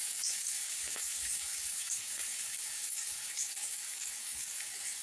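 Chopped onion sizzling in a spoonful of hot oil in a pan: a steady faint hiss with a few scattered crackles.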